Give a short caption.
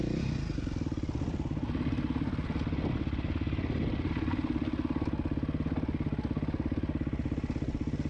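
Engine of an off-road trail vehicle working over rough, rocky ground.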